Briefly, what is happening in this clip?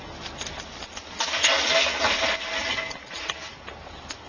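Lump charcoal clattering and rattling as lit coals from a chimney starter are dumped onto unlit charcoal in a smoker's charcoal ring.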